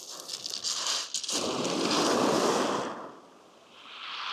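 Waves breaking on a shingle beach. A crackle of pebbles opens, then a wash swells and fades, and another builds near the end.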